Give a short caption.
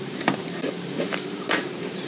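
Irregular light taps and clicks of plastic toy figures and dollhouse pieces being handled and moved by hand across a plastic dollhouse floor.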